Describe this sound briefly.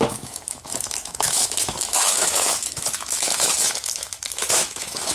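Plastic shrink-wrap on a Blu-ray case crinkling as hands handle and pull at it, a dense crackle with a few sharper snaps.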